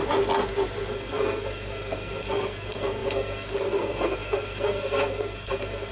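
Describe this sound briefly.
Hands handling a small charging cable and plastic parts on a tabletop.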